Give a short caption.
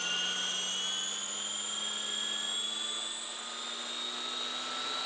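Align T-Rex 500 electric RC helicopter spooling up.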